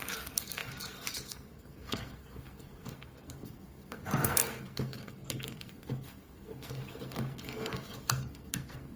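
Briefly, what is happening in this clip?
Scattered light clicks, taps and rattles as a speaker crossover circuit board and its wires are handled and clipped into the metal alligator clips of a helping-hands stand.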